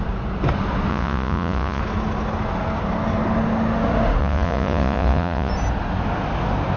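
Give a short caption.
Road and wind noise on a road bike ride, with motor vehicles passing nearby.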